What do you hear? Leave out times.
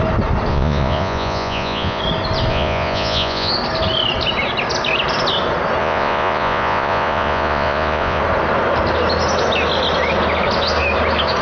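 Lockheed P-3C Orion's four Allison T56 turboprops just after touchdown.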